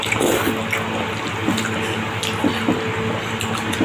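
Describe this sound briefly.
A person eating chicken noodles (mie ayam) with two metal forks: wet chewing and slurping.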